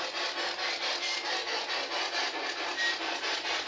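Spirit box, a radio sweeping rapidly through stations, giving out hissing static chopped into pulses several times a second as it scans.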